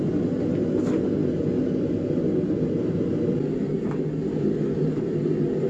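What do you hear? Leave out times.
Forge burner running with a steady, low rushing noise while the tomahawk head is heated for quenching.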